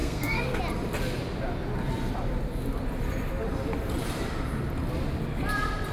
Sun Yat-Sen Memorial Hall, Xinyi District - Guards ritual performances